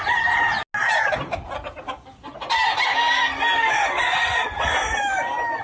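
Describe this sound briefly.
Many gamefowl roosters crowing over one another, with hens clucking.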